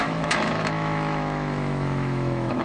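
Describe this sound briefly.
Aston Martin GT4's V8 engine heard from inside the cockpit on track, its pitch rising and falling with the throttle and breaking sharply at each gear change.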